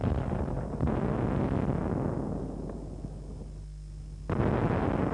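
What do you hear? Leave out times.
A soundtrack of explosions.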